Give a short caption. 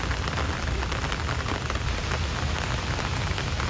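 Steady rain falling, a dense patter of drops with no voices.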